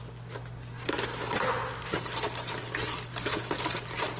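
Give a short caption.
Cardboard shipping boxes being opened and handled by hand: tape cut and torn, packaging rustling, and boxes and parts set down with dull thunks, several of them sharp and loud. A steady low hum runs underneath.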